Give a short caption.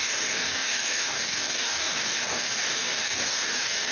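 TGQ 160 multi-blade saw stone cutting machine sawing through a stone block under a cooling water spray: a loud, steady hiss of the blades cutting stone.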